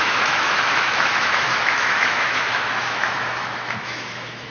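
Audience applauding, the clapping fading away toward the end.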